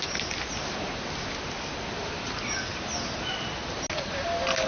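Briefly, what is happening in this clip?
Rural outdoor ambience: a steady high insect drone, like crickets, with faint wavering bird calls. A few sharp knocks of a boti blade cutting chicken and turnip stand out.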